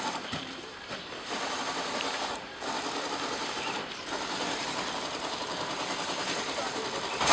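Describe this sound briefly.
Backpack sprayer spraying disinfectant.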